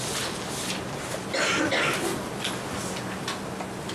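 A man coughing twice into a close microphone, two short coughs about half a second apart, over a faint steady hum.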